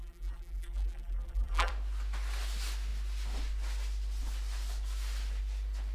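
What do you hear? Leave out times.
Painting tools clinking and tapping against glass.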